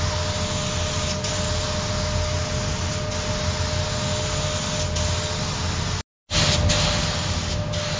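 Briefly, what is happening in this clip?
Paint spray gun spraying a steel boat hull: a steady hiss.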